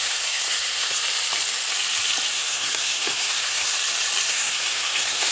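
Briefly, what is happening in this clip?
Rohu fish steaks sizzling steadily as they fry in oil in an iron kadai, with scattered clinks and scrapes of a metal spatula turning them against the pan.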